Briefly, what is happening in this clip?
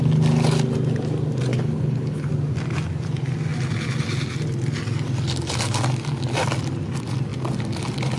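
Irregular small clicks and rustling.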